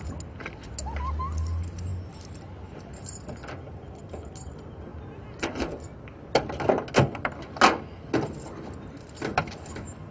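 Car keys jangling and working the trunk lock, then a run of sharp clicks and knocks from about five and a half to nine and a half seconds in as the trunk latch releases and the lid is raised.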